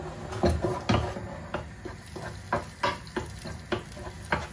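A spoon stirring a tomato sauce in a pan, with a series of irregular knocks and scrapes against the pan and a faint sizzle.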